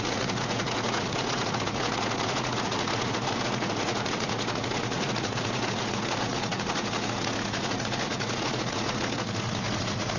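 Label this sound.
dragster engine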